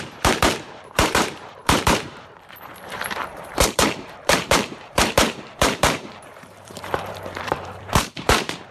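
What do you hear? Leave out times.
Strings of gunshots from a 3-gun competitor's firearm, many in quick pairs.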